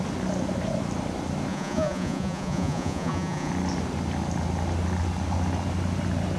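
Domestic cat purring: a steady low rumble that grows stronger about halfway through.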